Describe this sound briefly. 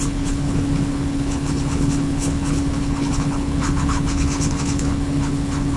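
Felt-tip marker scratching short quick strokes on paper, in three runs with brief pauses between, over a steady low hum.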